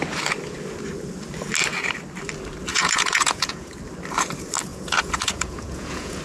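Scattered small, sharp clicks and ticks of small objects being handled, bunched in a quick cluster about two and a half seconds in.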